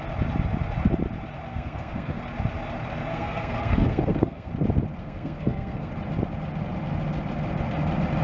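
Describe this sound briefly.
1978 Ford 7000 truck's engine running steadily.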